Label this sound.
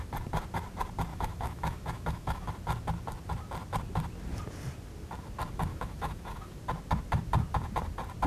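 paintbrush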